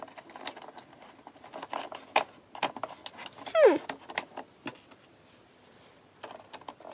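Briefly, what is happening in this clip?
Hard plastic parts of a toy bus stop model being handled and clipped together: scattered small clicks and taps.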